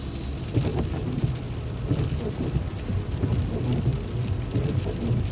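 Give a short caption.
Car cabin noise while driving on a rain-soaked road: a steady low rumble of engine and tyres with the hiss of wet pavement and rain on the car.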